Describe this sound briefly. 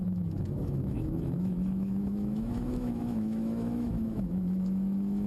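Mitsubishi Lancer Evolution X rally car's turbocharged 2.0-litre four-cylinder engine heard from inside the cabin under hard acceleration, its pitch climbing through each gear and dropping at each gear change several times over.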